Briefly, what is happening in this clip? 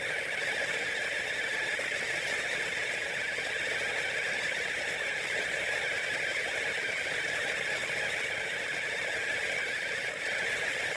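Battery-powered remote-control toy car running.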